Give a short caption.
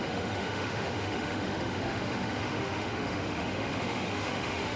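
A JR 285 series Sunrise Seto sleeper express electric train passing without stopping.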